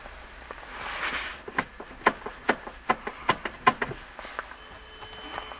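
Manual gear lever of a VW Caddy rattled by hand against a locked Construct gear-shift lock: a brief rustle, then a run of sharp, irregular clicks and knocks as the lever is tried but stays held in gear.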